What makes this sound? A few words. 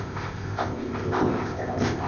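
wrestling impacts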